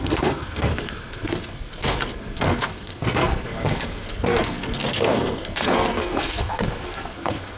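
Footsteps on the wooden planks of a floating dock, a steady walk of about two to three steps a second.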